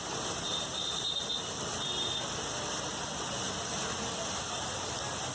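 Egg fried rice frying on a large flat griddle, a steady sizzle with a spatula stirring and scraping through it, over continuous street noise. A few brief high squeals come about half a second in.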